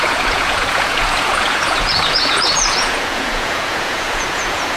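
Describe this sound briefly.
Small stream's water flowing steadily.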